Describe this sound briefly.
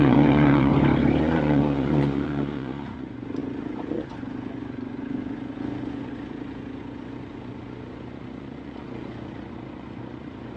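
KTM 500 EXC-F single-cylinder four-stroke dirt bike engine running on a trail.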